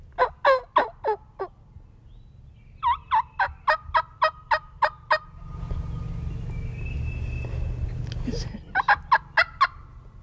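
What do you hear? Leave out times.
Wild turkeys calling in four bursts of rapid, evenly spaced notes.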